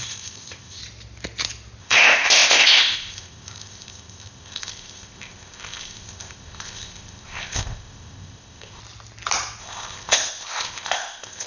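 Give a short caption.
Sticky slime mixed with glitter and beads being pressed and poked by hand in a glass dish, making scattered wet crackles and pops.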